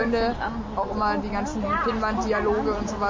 berlin wedding brüsseler/antwerpener str. - social network talk
coffee break during a location walk in berlin wedding, talk about social networking, street ambience.